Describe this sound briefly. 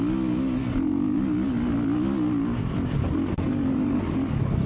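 Enduro dirt bike engine running loud under throttle, its note rising and falling continuously as the rider works the throttle over rough trail.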